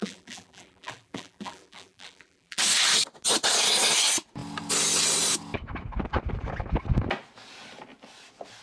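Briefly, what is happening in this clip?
Cleaning the plastic housing of a Festool CT 22 E dust extractor: three loud hissing bursts.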